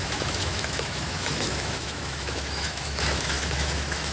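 Fingers squishing and mixing rice with chicken curry on a steel plate, with soft wet ticks, over a steady hiss of light rain.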